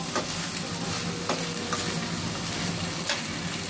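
Pangas fish pieces and onion masala sizzling in a metal pan as a spatula stirs them, with about four sharp scrapes or knocks of the spatula against the pan.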